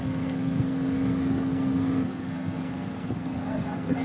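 Steady drone of a fishing boat's motor running, with a low hum that fades about halfway through.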